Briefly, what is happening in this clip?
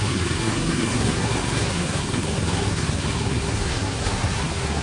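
Tuk tuk's small engine running steadily, heard from the passenger seat, mixed with the engines of scooters and cars close around it in slow traffic.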